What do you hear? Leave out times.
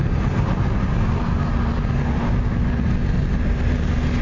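Steady low rumble of road and engine noise inside a moving car's cabin.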